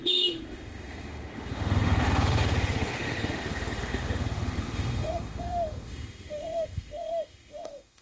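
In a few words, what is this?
vehicle horn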